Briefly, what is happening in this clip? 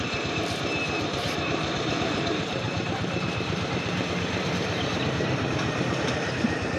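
An engine running steadily.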